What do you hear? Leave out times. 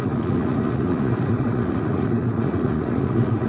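Steady low mechanical hum with a faint pitched drone underneath, unchanging throughout.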